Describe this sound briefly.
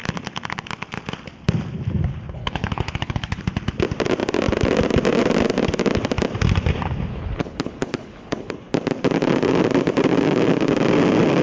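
Batteria alla sanseverese.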